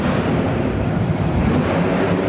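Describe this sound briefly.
Monster truck engine running loudly, its pitch rising and falling as the truck drives across the dirt arena floor.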